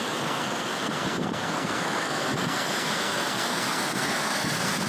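Gullfoss waterfall rushing as a steady wash of noise, with wind buffeting the microphone in gusts, once at about a second in and again near the end.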